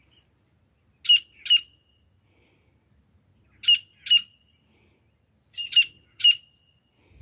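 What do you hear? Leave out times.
Grey francolin calling: loud, sharp, high notes, first in spaced pairs.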